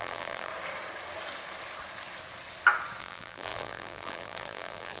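Manchurian sauce sizzling softly in a nonstick wok as a cornflour slurry is poured in and stirred through with a silicone spatula, the sauce thickening. There is one short tap about three seconds in.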